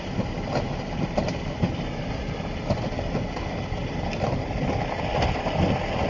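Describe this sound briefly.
Minivan's engine and tyres rolling slowly on asphalt, a steady low rumble heard from inside the cabin, with a few faint clicks.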